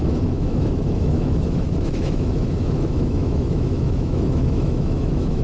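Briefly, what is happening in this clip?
Canadian-built Class M4 diesel-electric locomotive running steadily at speed, its engine drone mixed with the rush of the moving train.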